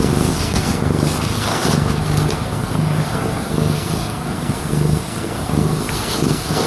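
Domestic cat purring as its belly is stroked, the low purr swelling and fading in an even rhythm about three times every two seconds, with a few soft clicks.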